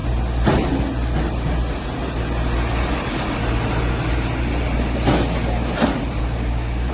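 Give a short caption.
Hydraulic excavator running steadily, with irregular sharp knocks and crashes as its bucket strikes and breaks the concrete frame of a building.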